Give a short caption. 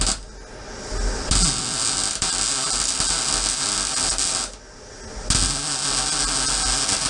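Electric arc welder welding a steel exhaust pipe.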